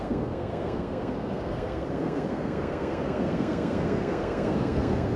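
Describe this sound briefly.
Ocean surf breaking on a sandy beach, a continuous wash that swells and eases as the waves come in, with wind rumbling on the microphone.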